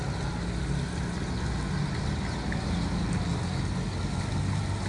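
Water from a hose running and splashing onto wet ground while an elephant is washed, over a steady low mechanical hum.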